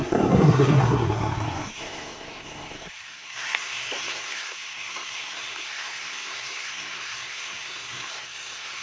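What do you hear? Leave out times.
Bacon-wrapped beef tenderloin medallions sizzling steadily in a hot grill pan.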